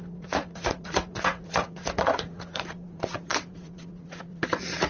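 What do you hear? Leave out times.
Tarot cards being shuffled by hand and dealt onto a table: a quick, irregular run of sharp card snaps and slaps.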